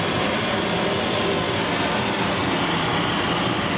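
Straight propane torch burning steadily at full flow, a continuous loud roaring hiss with no let-up, as it heats a copper boiler for silver soldering.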